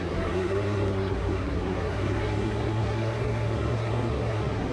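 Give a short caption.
Land Rover Discovery 2 driving slowly up a rocky dirt trail, heard from under its front bumper: the engine running low, its note rising and dipping, over a steady whine and the noise of tyres on dirt and stones.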